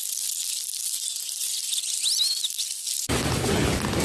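Fast-forwarded recording played at very high speed: a thin, high-pitched crackly hiss with no low sound in it, and a brief chirping squeak about two and a half seconds in. Near the end the sped-up audio stops and normal, full-range sound returns.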